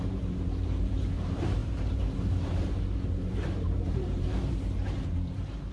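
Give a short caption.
A motorboat's engine running steadily under way, with water rushing and splashing against the hull, heard from inside the cabin.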